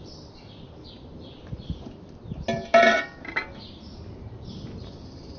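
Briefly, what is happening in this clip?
Small birds chirping steadily.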